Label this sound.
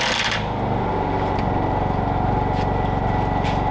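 impact wrench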